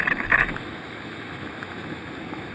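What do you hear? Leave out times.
Muffled underwater sound of lake water as picked up through a GoPro's sealed waterproof case on a crashed, submerged quadcopter: a steady dull wash of noise.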